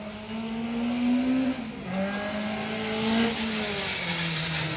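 Competition hatchback's engine revving hard through a slalom course, its pitch climbing and then falling away twice as the car accelerates and backs off, growing louder as it approaches.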